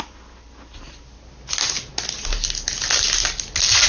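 Foil wrapper of a 2020 Panini Illusions football card pack crinkling and tearing as it is ripped open by hand. It starts a little under two seconds in and is loudest near the end.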